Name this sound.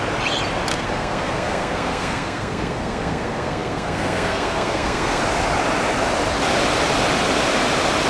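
river water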